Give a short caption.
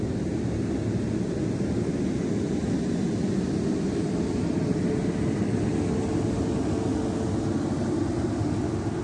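Electric locomotive hauling a passenger train passes close by.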